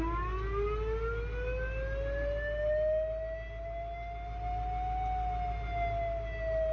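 Mechanical fire-truck siren spun up from a switch in the cab: its wail climbs steadily for about five seconds, then slowly winds down because the siren has no brake. Underneath, the truck's Cat 3208 V8 diesel keeps idling as a steady low drone.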